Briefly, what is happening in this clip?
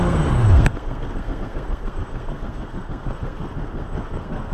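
Brushless outrunner electric motor and propeller of an RC Cessna 182 model, heard from an onboard camera.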